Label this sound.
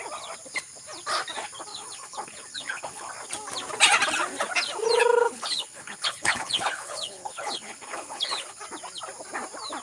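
chicken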